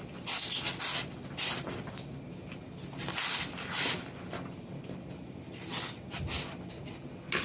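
Pot of water at a rolling boil, bubbling, with irregular splashes and knocks as pieces of cow foot are dropped into it by hand; one louder splash comes about halfway through.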